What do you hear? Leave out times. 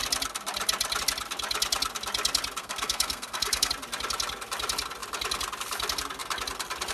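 Ursus tractor's diesel engine running with a fast, even beat under load, while the tractor is stuck in the mud of a flooded paddy.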